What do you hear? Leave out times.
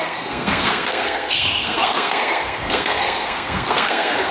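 Squash rally: the ball is struck by rackets again and again and thuds off the court walls, with short high squeaks from players' shoes on the wooden floor.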